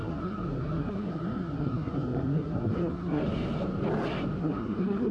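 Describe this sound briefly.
Car wash tunnel machinery running with a steady drone and a constant whine, heard from inside a waiting car's cabin. Short bursts of water spray come now and then.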